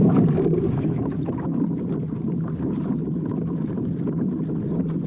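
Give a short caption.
Choppy sea water sloshing against a fishing kayak's hull, with wind rumbling on the microphone.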